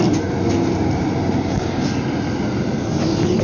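Inline skate wheels rolling over a concrete driveway, a steady rolling noise with a few light clicks.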